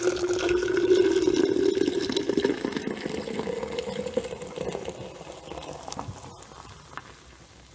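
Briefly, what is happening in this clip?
Fresh goat milk poured in a stream into a glass mason jar.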